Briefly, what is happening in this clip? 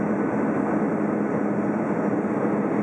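Airbus A320 cabin noise in flight, heard from a window seat over the wing: a steady, even rush of airflow and engine noise with a constant low hum.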